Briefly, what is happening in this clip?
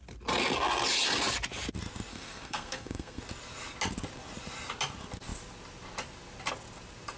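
A home-made straight razor blade slicing into a sheet of paper, in three separate bouts of cutting: a test of the edge's sharpness.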